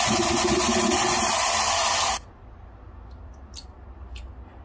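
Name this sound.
water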